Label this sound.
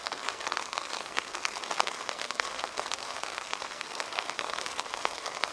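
rain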